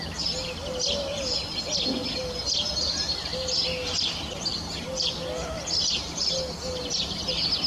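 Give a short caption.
Small birds chirping and trilling continuously.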